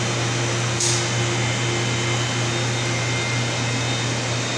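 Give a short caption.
Steady low machine hum under an even hiss, like a fan or air-conditioning unit running in a room.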